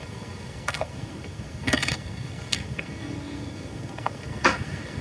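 A handful of small, sharp metal clicks as tweezers tap and slip against the nut and washer of an electric guitar's output jack.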